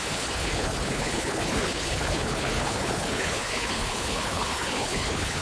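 Heavy rain falling steadily: a dense, even hiss with a low rumble underneath.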